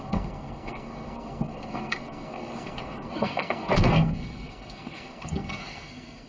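Truck elevator's vertical door opening: a few light knocks and rattles, then one loud clunk about three and a half seconds in as the door sets off, and a smaller knock a moment later.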